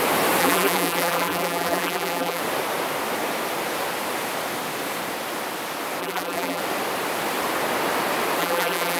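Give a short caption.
Ocean surf breaking and washing over a rocky shore.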